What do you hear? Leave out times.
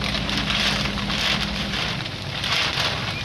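Rain falling and an open fire crackling, with a few sharp pops standing out.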